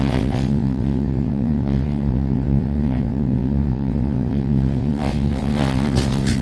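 Steady low mechanical hum with one constant tone, with a few faint clicks and knocks of items being handled.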